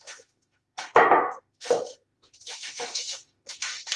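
A wooden rolling pin beating and rolling a chicken breast inside a plastic zipper bag on a wooden cutting board, to flatten it. The plastic crinkles and rustles in short, irregular bursts, with a dull thump about a second in and another at two seconds.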